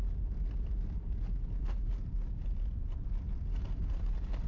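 Loud, steady rumble of a small engine under way, as from a motorized towing sled (motobuksirovshchik) pulling loads over snow.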